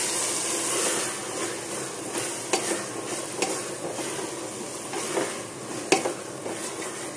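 Spatula stirring and scraping mutton keema in a pressure cooker while the mince sizzles steadily as it fries. A few sharp knocks of the spatula against the pot come through, around two and a half, three and a half and six seconds in.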